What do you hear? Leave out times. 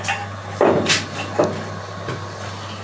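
A steady low hum under scattered knocks and light clatter of dishes on a table.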